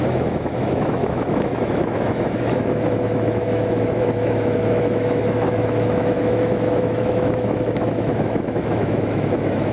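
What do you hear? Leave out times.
Honda Crosstourer's V4 engine running steadily at cruising speed, with a low hum under a thin whine, mixed with steady wind rush on the microphone.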